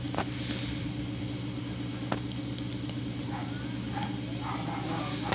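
A few sharp metal clicks, the loudest about two seconds in, as the camshaft holder and rocker arms are fitted by hand onto a motorcycle cylinder head, over a steady low hum.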